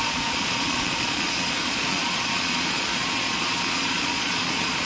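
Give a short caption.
Large band saw running with a steady whine while planks are fed through the blade and ripped lengthwise.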